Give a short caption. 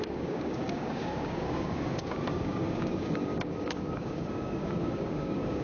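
Airbus A340-600's Rolls-Royce Trent 500 turbofans heard from the cabin over the wing, spooling up to takeoff thrust.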